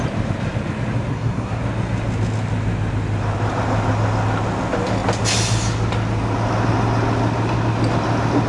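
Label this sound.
diesel locomotive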